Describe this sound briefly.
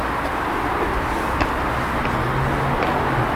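Steady outdoor city ambience: a low, even hum of distant traffic.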